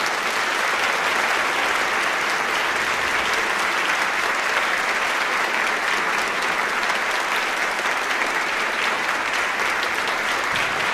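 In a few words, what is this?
applause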